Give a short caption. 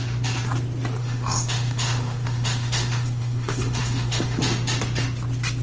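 A puppy moving about at play: scratchy clicks and shuffling.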